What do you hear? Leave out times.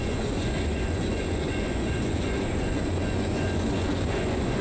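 Freight train cars rolling past close by: a steady, loud rumble and clatter of steel wheels on the rails, with thin steady high tones over it.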